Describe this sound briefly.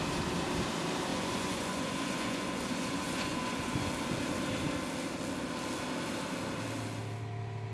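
Combine harvester running while harvesting soybeans, its engine and threshing machinery a steady din.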